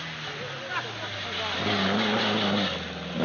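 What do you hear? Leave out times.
Rally car engine at full stage pace: the revs drop.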